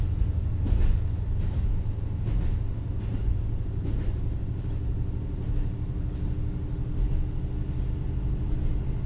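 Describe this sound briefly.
Inside the passenger cabin of a KiHa 150 diesel railcar running at about 55–59 km/h: the single Komatsu turbocharged diesel engine (N-KDMF15HZ, 450 PS) drones steadily under the floor, and the wheels clack over rail joints.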